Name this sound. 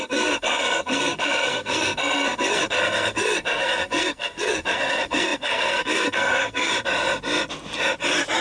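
breathing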